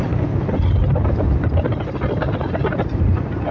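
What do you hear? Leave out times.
Victory MRX 150 dual-sport motorcycle's single-cylinder engine, bored out to 190 cc, running as the bike rides along.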